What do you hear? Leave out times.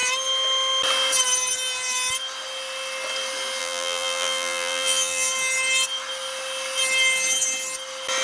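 Spindle moulder with a power feeder running with a steady whine, its cutter shaping the edge of a wooden door panel.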